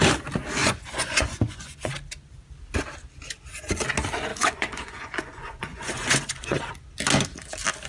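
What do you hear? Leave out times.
Cardboard shipping box being opened by hand with scissors: blades cutting the packing tape and cardboard flaps scraping and rustling, with a few sharp knocks.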